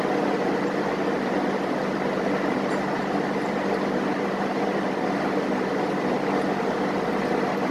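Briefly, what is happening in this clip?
Steady drone of a ship's engine-room machinery, running diesel generators, with several steady humming tones. A few faint metallic clicks of hand tools now and then.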